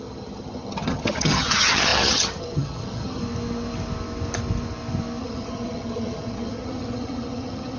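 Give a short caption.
Handling noise as a glass jar is moved about and set down: a few soft knocks.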